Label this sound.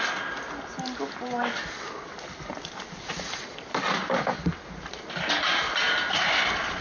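feed bucket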